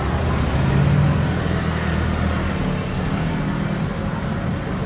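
A low, steady engine rumble, loudest about a second in and easing off after about three seconds, over a general hiss of background noise.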